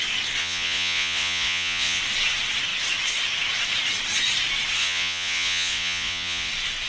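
A large flock of wild budgerigars chirping together, a dense, steady mass of high calls with no single bird standing out.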